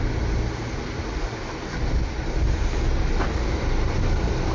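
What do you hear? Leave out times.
Ford Bronco engine running at low revs: a steady low rumble with a faint constant hum above it.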